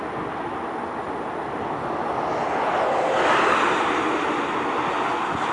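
Pickup trucks driving past close by, their tyre and engine noise swelling about three seconds in, over the steady sound of an airliner's engines running across the airfield.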